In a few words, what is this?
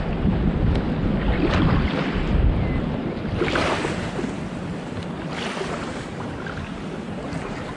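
waves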